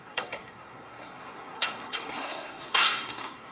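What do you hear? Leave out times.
Irregular metallic clinks and scrapes as a drilled metal disc and metal chips are handled on the cast-iron table of a bench drill press.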